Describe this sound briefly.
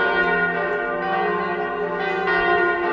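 Church bells ringing, several large bells sounding together, their strikes overlapping into a continuous peal with a strong low tone underneath.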